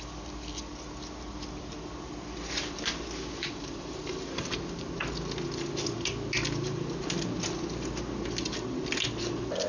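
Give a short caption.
Green slime being handled, stretched and pressed flat on a tabletop: faint sticky squishes with many small, irregular crackling clicks.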